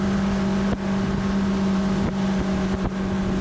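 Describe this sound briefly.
A 1984 Johnson 120 V4 two-stroke outboard runs at a steady, even speed, driving the bass boat under way. It holds one engine note the whole time and sounds smooth.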